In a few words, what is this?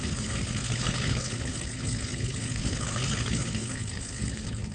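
car engine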